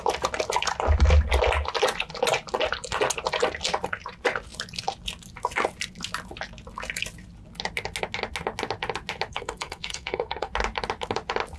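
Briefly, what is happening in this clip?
A wet bar of soap being lathered, with dense crackling, squelching foam sounds that come in long stretches broken by short pauses, and a few soft low thumps.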